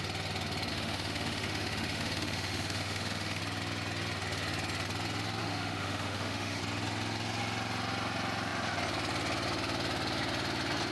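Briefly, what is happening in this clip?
Swaraj Code mini tractor's single-cylinder diesel engine running steadily under load as it drives a rotary tiller through the soil.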